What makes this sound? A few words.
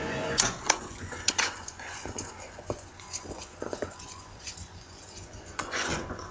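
clicks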